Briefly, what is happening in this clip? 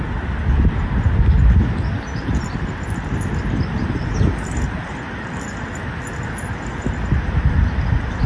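Wind buffeting the microphone in irregular gusts of low rumble over a steady outdoor hiss.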